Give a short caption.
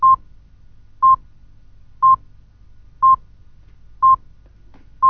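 Broadcast countdown-leader beeps.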